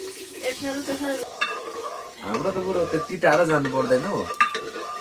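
Water poured from a metal kettle into an aluminium pot for about two seconds, then a few clinks of a spoon against the pot as it is stirred.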